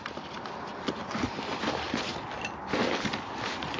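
Hands rummaging through a cardboard box of papers and bagged items: paper rustling and objects shifting, with scattered small knocks and clicks, a little busier about three seconds in.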